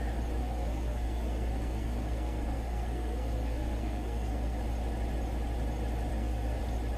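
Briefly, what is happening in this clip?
A steady low background hum throughout.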